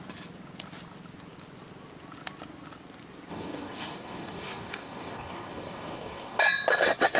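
A stainless steel pot lid set down on a cooking pot about six seconds in: a quick cluster of metal clanks that ring.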